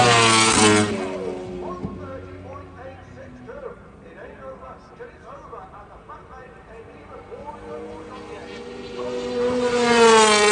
Castle Donington, UK - British Motorcycle Grand Prix 2003 ... moto grandprix ...
British Motorcycle Grand Prix 2003 ... Qualifying part two ... 990s and two strokes ... one point mic to minidisk ...